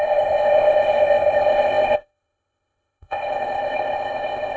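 Desk telephone ringing twice, each ring about two seconds long with a fast trilling warble, about a second apart.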